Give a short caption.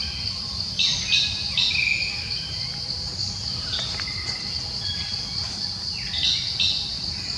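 Insects drone steadily at one high, even pitch.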